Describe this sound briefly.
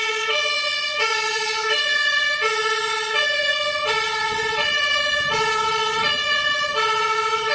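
German two-tone emergency-vehicle siren (Martinshorn) of an ambulance, alternating steadily between a high and a low tone.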